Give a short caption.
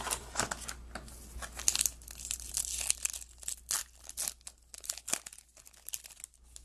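A trading-card pack wrapper being torn open and crinkled by hand.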